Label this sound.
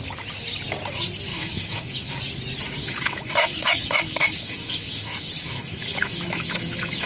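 water splashing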